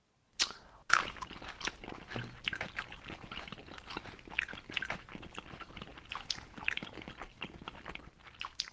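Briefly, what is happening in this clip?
Close-miked chewing and crunching, dense with wet crackly mouth clicks.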